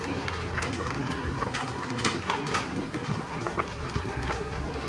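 Pot of cabbage rolls simmering in dashi broth: steady bubbling with scattered small pops and ticks.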